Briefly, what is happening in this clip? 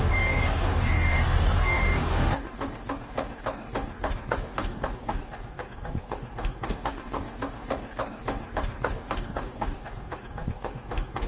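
Vehicle engine sounds for a truck and tractor.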